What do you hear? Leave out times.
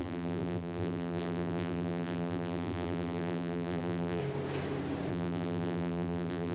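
Small ferry boat's inboard engine running steadily under way, a constant low hum, over the rush of water along the hull.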